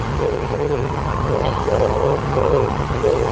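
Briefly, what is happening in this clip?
A pigeon cooing.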